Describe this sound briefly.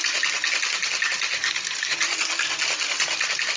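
Metal cocktail shaker being shaken hard.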